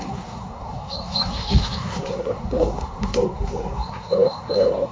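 A pigeon cooing, a run of short, low, soft notes repeated from about two seconds in. A single knock just before it, and a few faint high chirps from a small bird.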